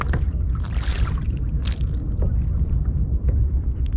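Water slapping and trickling against a plastic kayak hull on choppy sea, with wind rumbling on the microphone and a few scattered clicks.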